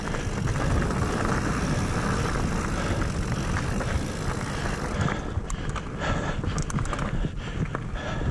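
Mountain bike riding fast along a dirt singletrack, with wind rumbling on the camera's microphone over the tyre and bike noise. From about five and a half seconds in, sharper clicks and knocks come through.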